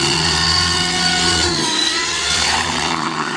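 Align T-Rex 600E electric RC helicopter in flight: a steady low rotor buzz under the whine of its electric motor and gears. The pitch dips briefly about one and a half seconds in and then climbs again as the helicopter manoeuvres.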